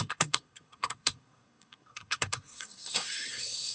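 Computer keyboard keys clicking in a quick run as grades are typed in with number keys and the down arrow, with a short pause before a second cluster of clicks. A soft hiss follows near the end.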